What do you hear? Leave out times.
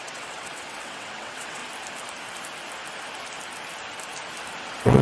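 Steady rain falling without a break for most of the stretch.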